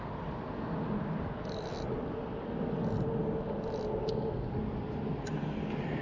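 Steady low rumble of road traffic on the highway bridge overhead, with a few short hisses.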